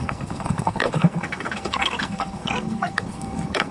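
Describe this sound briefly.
Plywood panels being handled on a shop table.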